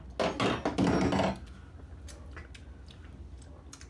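People tasting hot sauce off metal spoons. A second or so of loud slurping and lip-smacking comes about half a second in, followed by scattered small clicks of spoons and mouths.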